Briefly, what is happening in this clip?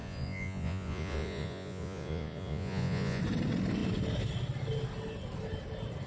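Motorcycle engines idling in a dense pack of stopped traffic: a steady low rumble that swells and eases a little.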